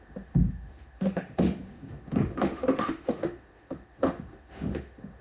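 A string of sharp plastic knocks and clicks as a tall plastic flour container is handled and its lid taken off, then a plastic measuring cup scooping flour from it. The loudest knocks come about a half and one and a half seconds in.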